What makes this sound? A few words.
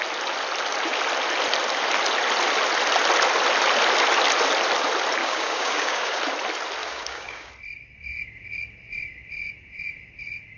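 stream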